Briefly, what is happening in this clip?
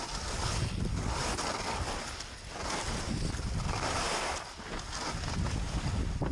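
Strong wind buffeting the camera microphone in a loud, uneven low rumble, with swells of hissing snow as the rider's edges scrape through turns.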